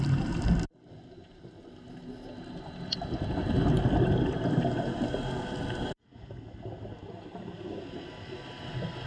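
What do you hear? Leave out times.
Muffled underwater noise during a scuba dive: a steady rushing, gurgling wash of water, mostly low in pitch.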